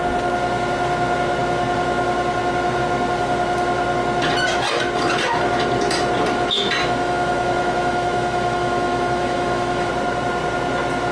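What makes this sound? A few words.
table saw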